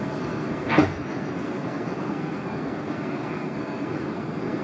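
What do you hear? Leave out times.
Steady hum inside a passenger train carriage standing at a platform.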